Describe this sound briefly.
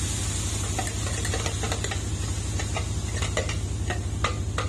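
Blended chili paste for sambal tipped into a hot wok and sizzling.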